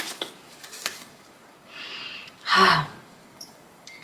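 Soft rustling and handling of a tea bag's paper wrapper, with a short sigh about two and a half seconds in.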